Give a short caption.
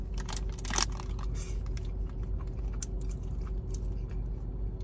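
Close-up sounds of spaghetti being eaten: chewing, with a plastic fork clicking and scraping against a paper food box a few times. A steady low hum runs underneath.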